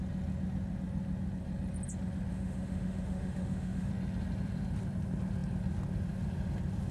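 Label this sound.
truck engine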